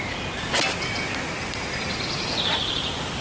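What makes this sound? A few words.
forest ambience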